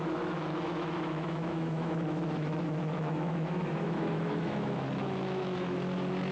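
Engines of single-seater racing cars running at speed, a steady drone that shifts in pitch about five seconds in.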